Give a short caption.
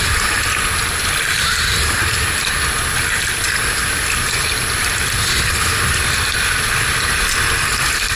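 Fast river water rushing and splashing around a racing kayak's hull as it is paddled through choppy rapids, with occasional paddle splashes and a low, uneven rumble of wind on the microphone.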